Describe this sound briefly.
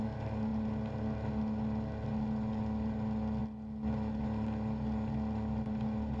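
DG505MB motorglider's pylon-mounted engine and propeller running, heard from the cockpit.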